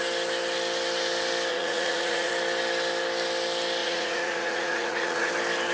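Giraffe Tools Grandfalls Pro electric pressure washer running steadily under load: a constant motor hum under the hiss of foam spraying from a foam cannon.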